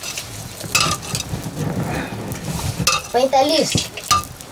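A ladle stirring food in a cooking pot over a wood fire, with three sharp knocks of the ladle against the pot, about half a second in, past two and a half seconds in, and near the end, over a low steady bubbling hiss.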